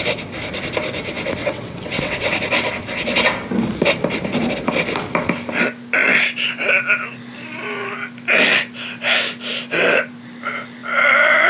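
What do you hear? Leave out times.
Pencil scratching across lined notebook paper in quick, uneven strokes as someone writes.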